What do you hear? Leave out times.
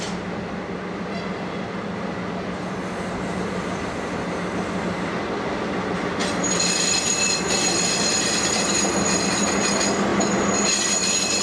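A pair of DD51 diesel-hydraulic locomotives hauling a train of tank wagons run past at low speed, with a steady diesel engine drone.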